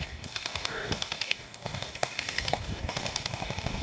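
Airsoft guns firing in rapid bursts, each a fast string of sharp clicks, with footsteps and rustling in dry grass underneath. A thump about four seconds in.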